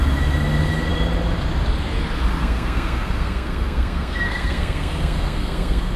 cologne, barbarossaplatz, verkehrsabfluss luxemburgerstrasse
strassen- und bahnverkehr am stärksten befahrenen platz von köln - aufnahme: morgens
soundmap nrw: